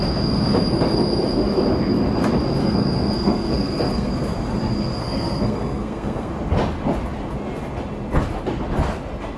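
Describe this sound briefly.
Vintage passenger coach running.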